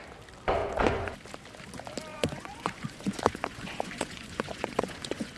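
Rain falling outside an open door, a steady hiss with scattered drops ticking, and a louder rush of noise about a second in.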